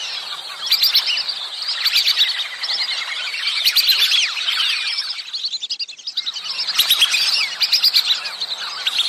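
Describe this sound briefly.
A flock of whistling ducks calling: many high, thin whistles overlapping in a continuous chorus.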